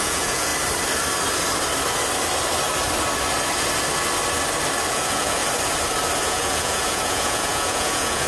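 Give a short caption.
Compressed natural gas rushing at high pressure from a fast-fill CNG dispenser into a semi truck's fuel tanks.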